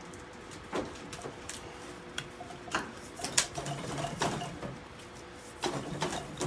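Metal parts of a diesel piston and cylinder liner assembly being handled on a workbench: scattered light clicks and knocks, with a few short spells of shuffling and scraping about three and a half and five and a half seconds in.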